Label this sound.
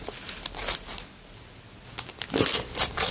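booster pack wrapper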